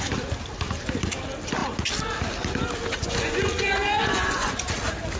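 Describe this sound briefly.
Players running on an outdoor asphalt basketball court: irregular sneaker footfalls and scuffs with occasional thumps of the ball on the court.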